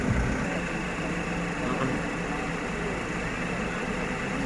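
Truck engine idling steadily with a low rumble.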